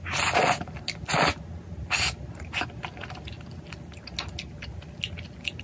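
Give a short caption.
Close-miked eating: slurping and chewing of glass noodles and tteokbokki in a thick cream sauce, with wet mouth sounds coming in short bursts between quieter stretches.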